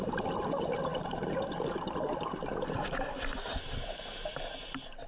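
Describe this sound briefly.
Scuba diver breathing underwater through a regulator.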